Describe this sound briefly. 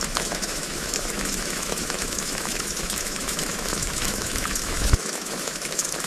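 Rain mixed with wet snow falling on a tarp and the forest floor: a fine, even patter with scattered sharper drop ticks.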